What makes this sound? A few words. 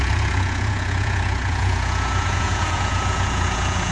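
dump truck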